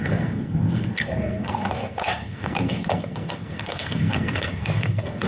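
Handling noise from a small telescope eyepiece being turned over in the hand: scattered light clicks and taps, about ten of them, at irregular intervals.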